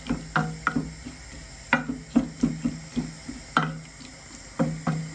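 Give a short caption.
Wooden spoon stirring leafy greens in a watery curry base in an aluminium pot: wet scraping strokes and light knocks against the pot, coming in short irregular runs.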